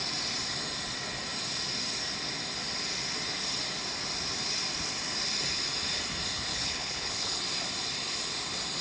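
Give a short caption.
Steady hiss of steam escaping from a steam locomotive.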